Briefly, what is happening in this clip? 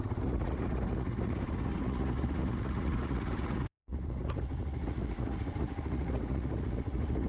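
A motor vehicle's engine running steadily while on the move, with road and wind noise.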